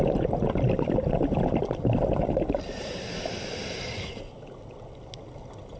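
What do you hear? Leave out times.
A scuba diver breathing through a regulator underwater.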